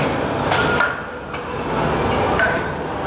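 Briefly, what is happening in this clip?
Loaded barbell being racked onto the bench-press uprights.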